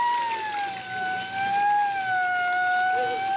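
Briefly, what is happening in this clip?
Emergency vehicle siren wailing.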